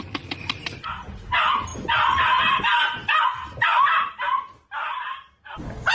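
A dog vocalizing in a rapid, rhythmic string of short yelps, about seven a second, that stops about a second in. Then a dog barks in a run of rougher, irregular barks.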